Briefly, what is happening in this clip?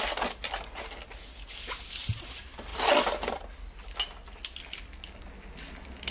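Metal tools clinking and clicking as a socket wrench is handled and fitted to a scooter's oil drain plug, with scattered sharp clicks and a few short rustles, over a low steady hum.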